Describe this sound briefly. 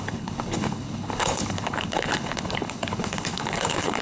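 Cellophane shrink-wrap being picked at and torn off a perfume box.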